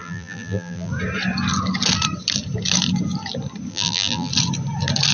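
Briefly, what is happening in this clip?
Close handling noise as a hook is worked out of a freshly caught snapper's mouth: irregular clicks, crackles and scrapes over a low steady rumble.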